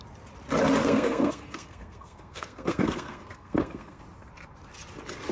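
Old central-air condenser unit being twisted and shoved off its pad: a loud scraping grind about a second in, then several knocks and rattles from the sheet-metal cabinet as it shifts.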